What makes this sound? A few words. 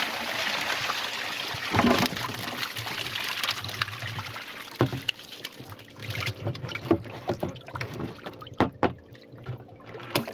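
pouring water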